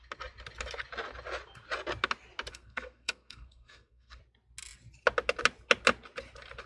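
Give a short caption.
Phillips screwdriver turning out the small screws of an MSI GF63 Thin laptop's plastic bottom panel.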